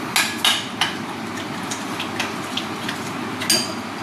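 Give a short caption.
Metal spoon clinking against a glass bowl of sauce as it is stirred.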